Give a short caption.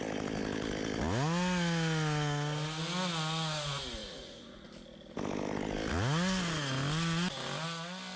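Stihl two-stroke chainsaw cutting eucalyptus wood.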